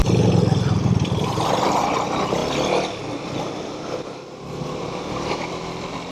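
Motorcycle riding noise from a helmet or handlebar camera on a KTM Duke: wind rush over the engine running. A louder rush cuts off just after the start, and the rest fades slowly down.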